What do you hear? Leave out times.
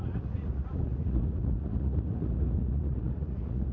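Strong storm wind buffeting the microphone as a dense low rumble.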